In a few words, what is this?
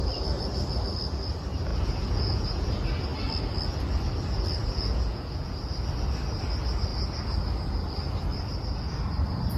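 insects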